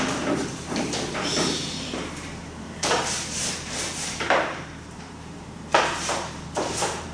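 Irregular knocks, clatters and scrapes of painting work with a stepladder, paint tools and containers being handled. The sharpest clatters come about three seconds in and about six seconds in.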